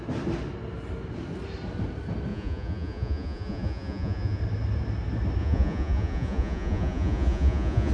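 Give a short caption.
Yokohama Blue Line 3000R subway train pulling out.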